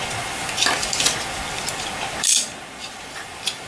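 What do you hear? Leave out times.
Small plastic clicks and taps from fingers handling and prying at the black plastic case of a quartz clock movement.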